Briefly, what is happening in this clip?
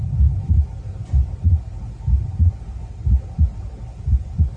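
A person's heartbeat picked up through a stethoscope on the chest.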